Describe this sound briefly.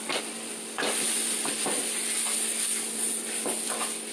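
Pork sausage sizzling as it browns in a skillet while a wooden spoon stirs it, scraping and knocking against the pan.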